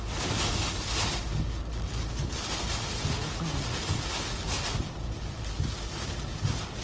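Hurricane eyewall wind and driving rain, rising and falling in gusts over a steady deep rumble of wind buffeting the microphone.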